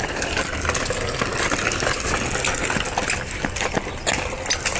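Footsteps on a gritty paved road: irregular light taps and scuffs, several a second.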